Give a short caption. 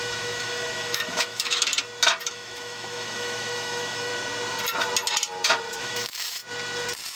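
MIG welder arc crackling and hissing as the 1-inch black iron pipe T-handle is tacked and welded.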